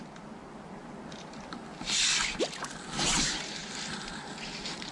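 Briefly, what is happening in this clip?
Fly line swishing through the air during false casts with a fly rod.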